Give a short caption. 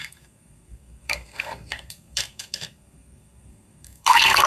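Plastic toy vegetable pieces clicking and knocking in a small plastic toy pot as they are stirred with a spoon, in scattered taps with a short spell of scraping.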